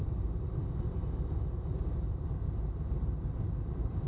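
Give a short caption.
Tecnam light aircraft's piston engine and propeller running at low power while the plane taxis slowly, heard from inside the cockpit as a steady, loud low rumble.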